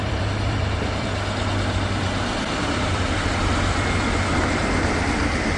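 Alstom Coradia LINT diesel multiple unit passing at low speed, its underfloor diesel engine running with a steady low drone over rolling noise and a faint whine that rises in pitch over the second half.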